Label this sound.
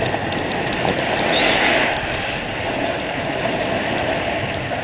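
skis on snow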